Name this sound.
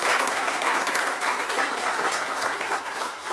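applause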